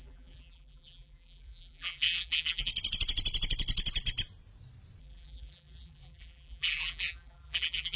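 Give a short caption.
Sunda pygmy woodpecker (pelatuk beras) calling.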